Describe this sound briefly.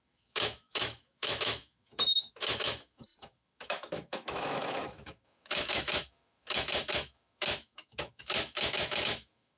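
Electric typewriter being typed on: runs of quick, sharp keystrikes in bursts, broken by short pauses.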